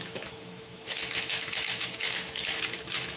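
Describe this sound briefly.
MoYu Super RS3M 3x3 speedcube with ball core and maglev being turned by hand: quick runs of plastic clicking and clacking from its layers, in bursts with short pauses.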